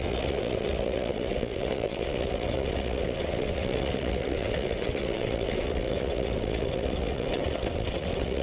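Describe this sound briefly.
Steam locomotive 33-037, a 2-10-0 of JŽ class 33 (the former German class 52), running along the line, heard close beside its wheels: a loud, steady din of running gear and wheels on the rails with wind rushing past.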